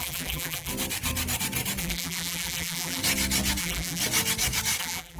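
Rhythmic scraping of food being grated on a hand grater, about five strokes a second, stopping abruptly about five seconds in.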